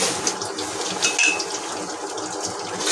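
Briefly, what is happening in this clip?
A silicone spatula scraping thick chocolate custard out of a stainless steel saucepan as it pours into a glass dish. Light clicks run through it.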